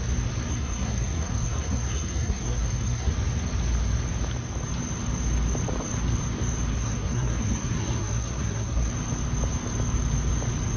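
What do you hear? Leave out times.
A chorus of insects making a continuous high-pitched, rapidly pulsing trill.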